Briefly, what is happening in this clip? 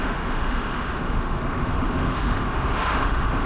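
Car driving slowly through town streets, its engine and tyre noise heard from inside the cabin.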